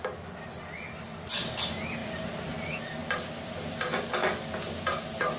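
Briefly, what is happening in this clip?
A wooden spatula stirring diced vegetables in a nonstick frying pan: soft scrapes and knocks against the pan over a faint frying sizzle.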